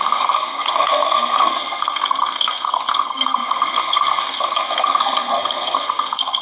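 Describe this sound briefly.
Coffee machine running: a steady watery hiss with small irregular gurgles.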